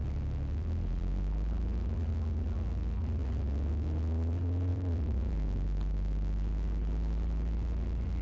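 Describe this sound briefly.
Bus engine heard from on board, boosted so loud that it distorts into a heavy clipped drone.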